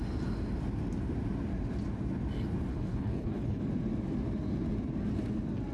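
Jet airliner cabin noise heard from a window seat: a steady, loud, low rumble of engines and rushing air.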